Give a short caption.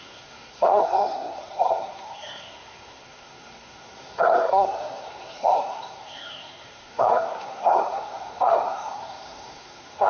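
A series of short, sharp animal calls or barks.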